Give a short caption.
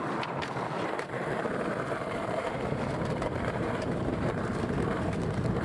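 Skateboard wheels rolling on rough asphalt in a steady rumble, with a few sharp clacks of the board popping and landing.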